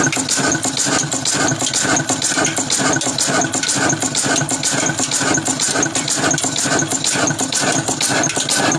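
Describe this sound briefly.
Old desi stationary diesel engine running steadily, an even, rapid mechanical beat that holds constant throughout.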